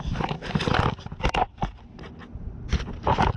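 Handling noise from a camera being picked up and repositioned by hand: irregular knocks, sharp clicks and short scrapes and rustles against the microphone, several of them close together near the middle and again past two and a half seconds in.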